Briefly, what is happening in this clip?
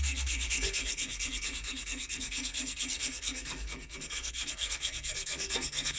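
Flat hand file rasping over a pipe stem in rapid back-and-forth strokes, shaping it.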